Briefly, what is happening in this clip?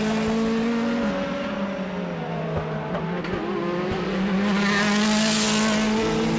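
DTM touring cars with 4.0-litre V8 engines racing past one after another at full throttle.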